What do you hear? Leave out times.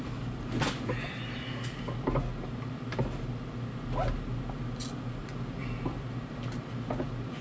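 Irregular metallic clinks and knocks as a Follett ice machine's auger and bearing housing are handled and fitted into the evaporator, over a steady low hum.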